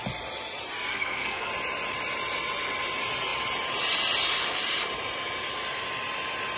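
AGARO Royal Mini handheld cordless vacuum cleaner with a 100-watt motor, running steadily with a high motor whine over an airy hiss, its pitch stepping up slightly about a second in. The hiss swells briefly about four seconds in as the nozzle passes over the dusty floor mat.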